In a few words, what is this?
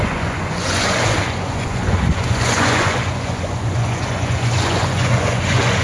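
wind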